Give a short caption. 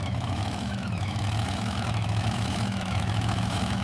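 Supercharged engines of a multi-engine modified pulling tractor running at low revs.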